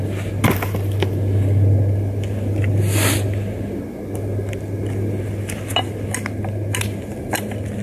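Large fixed-blade knife chopping into a wooden pole, with separate sharp knocks. The loudest knocks come about half a second in and about six seconds in, followed by a quicker run of lighter strikes near the end, over a steady low hum.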